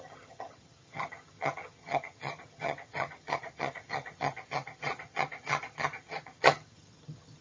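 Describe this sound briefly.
Fabric being cut off along a ruler.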